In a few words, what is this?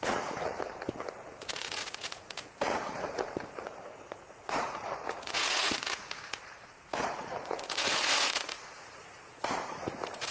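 fireworks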